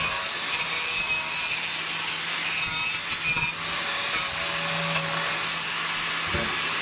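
Electric angle grinder running against a steel tube: a steady, unbroken grinding rush over the constant hum of its motor.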